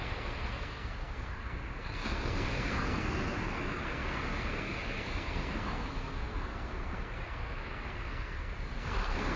旗津海水浴場, Kaoshiung City - Walking on the beach
Walking on the beach, Sound of the waves, Hot weather, Tourist